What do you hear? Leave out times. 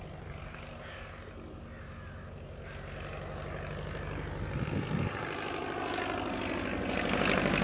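Single-engine light propeller aircraft flying low overhead on landing approach.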